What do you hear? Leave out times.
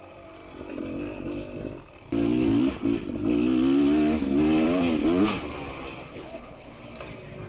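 Dirt bike engine revving up and falling back again and again as the bike is ridden over rough single track.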